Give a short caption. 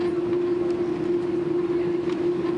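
Airbus A300 cabin noise during the landing rollout on a wet runway: a steady roar from the engines and the rolling gear, with a strong steady hum and a few faint knocks and rattles.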